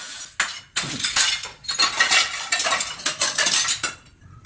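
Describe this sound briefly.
Hammer blows shattering a ceramic toilet bowl, each strike cracking the porcelain and setting loose shards clinking and rattling across a tiled floor.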